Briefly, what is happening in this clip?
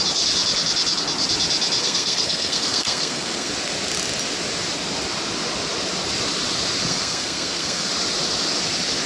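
Steady high-pitched insect buzzing over faint outdoor background noise.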